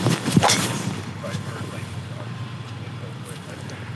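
A golf driver, a Titleist TSR, swung at full speed: a brief whoosh of the club through the air, then a single sharp, loud crack as the clubhead strikes the ball, about two-thirds of a second in.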